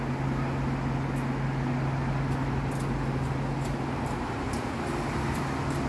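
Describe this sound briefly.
A steady low machine hum over a continuous background hiss, with a few faint clicks.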